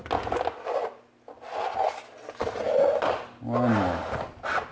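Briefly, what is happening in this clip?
Jigsaw fitted with a fine metal-cutting blade cutting through a thin plastic storage-container lid, running in long steady passes with brief stops.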